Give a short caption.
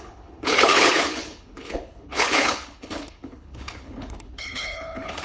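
Handling noise from servicing a vending machine: coins clinking and rattling in the machine's removed plastic coin box, with clatter and knocks from the cans and fittings.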